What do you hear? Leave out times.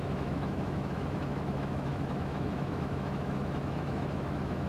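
Scania plow truck's diesel engine idling steadily while parked, heard from inside the cab as an even low hum.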